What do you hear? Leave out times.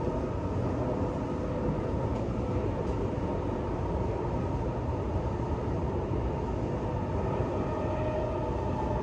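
Inside a Kawasaki Nippon Sharyo C751B MRT car running along the line: a steady rumble with a few held tones.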